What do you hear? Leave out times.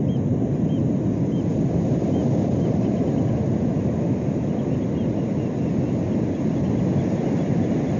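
Ocean surf breaking on a sandy beach.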